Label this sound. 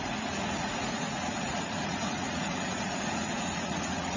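thresher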